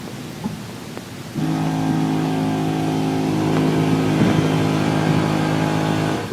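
A faint, steady machine hum at one fixed pitch starts abruptly about one and a half seconds in and cuts off about five seconds later.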